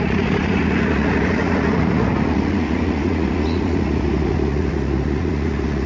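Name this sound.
street traffic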